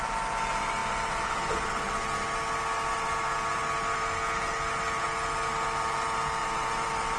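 iRobot Roomba i5 robot vacuum running as it drives across a parquet floor toward its dock: a steady whir with a few high, even tones in it.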